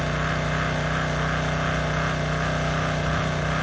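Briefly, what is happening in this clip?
Gas-engine pressure washer running steadily at constant speed while its wand sprays water onto concrete, the small engine's even hum under the hiss of the spray.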